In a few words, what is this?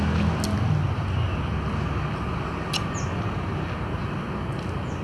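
cats eating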